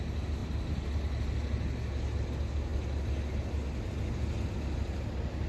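Diesel truck engine idling: a steady low rumble with no change.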